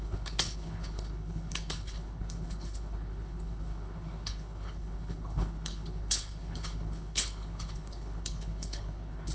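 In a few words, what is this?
screwdriver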